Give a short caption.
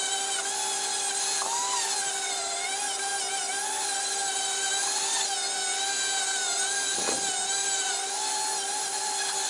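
Hand-held electric die grinder running steadily at high speed with a constant whine, its spinning wheel scrubbing a corroded metal planer part clean. The pitch wavers as the wheel bears on the work, with a few brief knocks.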